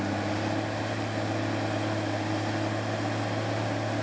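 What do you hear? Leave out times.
Claas Xerion tractor's diesel engine running steadily while it pulls a tillage implement through the field.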